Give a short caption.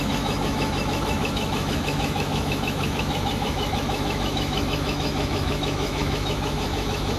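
A 15 kW biogas-fuelled generator engine and the twin-cylinder compressor that pressurises its gas, both running steadily with a continuous mechanical hum.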